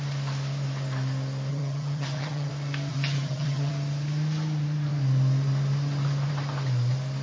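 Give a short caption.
Hitachi Zaxis 200 hydraulic excavator's diesel engine running under working load, its steady hum dipping and rising in pitch several times as the hydraulics take load, with scattered sharp cracks and knocks from the machine working among the trees.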